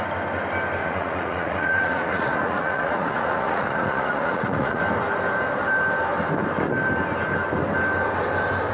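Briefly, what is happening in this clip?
GM GT22CW diesel-electric locomotive pulling a passenger train past at low speed as it arrives at the station. The engine rumbles, wheels run on the rails, and a thin high wheel squeal runs throughout. Over it a level-crossing warning signal beeps at an even rhythm.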